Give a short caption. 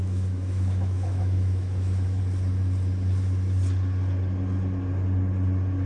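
Diesel passenger train running at speed, heard from inside the carriage: a steady low engine drone with a couple of higher tones over the rumble of the wheels on the track.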